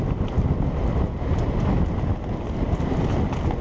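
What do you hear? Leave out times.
Mountain bike ridden fast down a dirt forest trail: a steady rumble of wind on a helmet-mounted camera's microphone and tyres on dirt, with constant clattering from the bike's chain and frame over roots and bumps.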